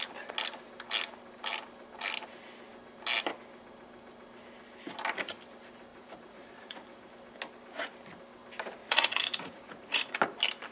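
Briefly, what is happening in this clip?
Socket ratchet clicking in short strokes as a 12V battery terminal clamp is tightened down.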